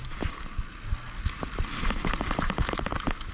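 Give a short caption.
Enduro mountain bike running fast down a rough dirt and gravel singletrack: a continuous irregular clatter and knocking of the bike over stones and bumps, with the tyres on loose gravel and a steady low wind rumble on the microphone.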